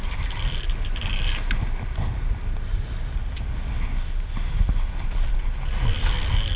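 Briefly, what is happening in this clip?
A sport-fishing boat's engine rumbles steadily under wind on the microphone.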